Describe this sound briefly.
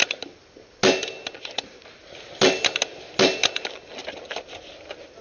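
Paintball markers firing.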